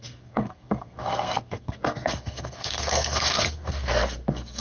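Hands opening a cardboard trading-card hobby box: a few sharp clicks and scrapes of the cardboard, then crinkling and tearing of the plastic wrapping inside through the second half.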